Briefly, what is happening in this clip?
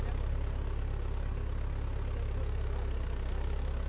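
Tractor engine running steadily with a low, even drone while pulling a five-tyne cultivator.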